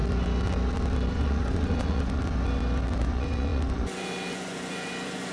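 Toyota forklift engine running steadily as it carries a heavy lathe on its forks, with a heavy low rumble that stops abruptly about four seconds in, where the sound becomes quieter.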